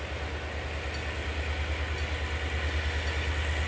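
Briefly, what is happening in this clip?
EMD G26C diesel-electric locomotive working under load as it hauls a loaded freight train, its two-stroke diesel giving a deep, steady drone that grows gradually louder as the train approaches.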